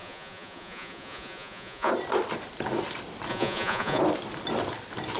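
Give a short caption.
Hands tossing salted green tomato slices in a glass bowl.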